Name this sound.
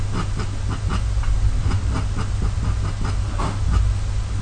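pencil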